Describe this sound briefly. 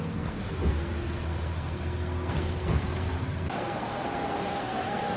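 Bus engine running steadily, heard from inside the passenger cabin.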